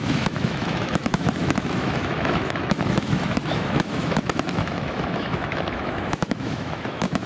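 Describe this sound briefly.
Aerial fireworks display: shells bursting with many sharp bangs in quick, irregular succession over a continuous crackling hiss.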